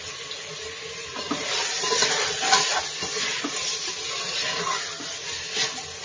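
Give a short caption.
Chicken pieces with onion and masala sizzling in a pressure cooker while a slotted spatula stirs and scrapes through them.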